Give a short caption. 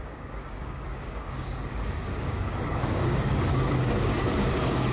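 A convoy of diesel locomotives led by a GBRF Class 66, its EMD two-stroke V12 engine running, approaching and passing at speed.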